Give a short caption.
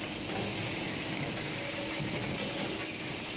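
Automatic CNC pipe bending machine running through its bending cycle.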